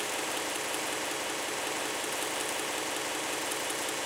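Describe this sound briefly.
A 2x72 belt grinder running steadily, with an A2 tool steel knife blade held flat against the moving abrasive belt and ground lengthwise along the platen.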